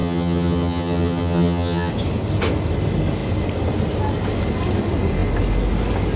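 Wire shopping cart rolling over a tiled supermarket floor: a steady low rumble, with a sharp metallic click about two and a half seconds in.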